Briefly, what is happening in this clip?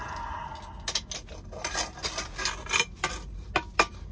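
Irregular metallic clinks and scrapes from a half-inch copper water pipe being worked by hand, metal knocking against metal.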